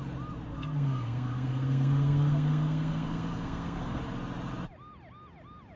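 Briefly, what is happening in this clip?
A car engine revving and pulling away, its pitch gliding up and down.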